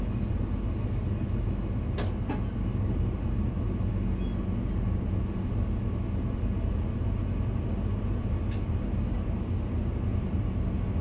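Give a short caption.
Steady running noise in the driver's cab of an NS VIRM double-deck electric train under way: an even low rumble of wheels on rail with a steady hum, and a few faint clicks.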